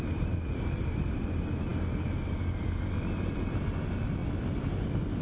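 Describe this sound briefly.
Honda Grom's 125 cc single-cylinder engine running steadily at cruising speed, with wind rushing over the microphone.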